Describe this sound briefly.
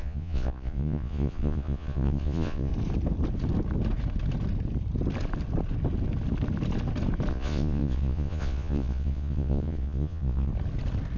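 Wind buffeting a GoPro microphone on a mountain bike riding fast down a dirt singletrack, with a steady rumble of tyres on dirt and frequent rattles and knocks from the bike over bumps.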